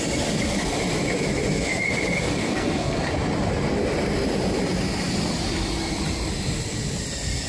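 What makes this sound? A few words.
train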